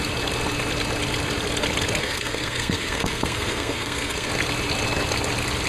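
Steady trickle of running water in an aquaponics system, with a couple of light taps about three seconds in.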